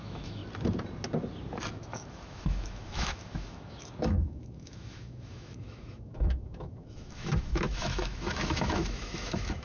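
Car doors opening and shutting on a sedan: a run of handle clicks and low thumps, the two loudest about four and a half and six and a half seconds in, with rustling and more clunks of the car's doors and lid near the end.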